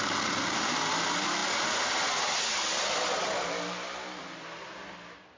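Two Pro Mod door-slammer drag cars launching side by side at full throttle and running down the strip, their engines very loud for about four seconds, then fading as the cars pull away.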